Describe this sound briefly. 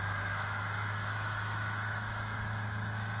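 Massey Ferguson 260 Turbo tractor's diesel engine running steadily and working hard under the load of a full sugarcane trolley, with a steady high whine over the low engine note.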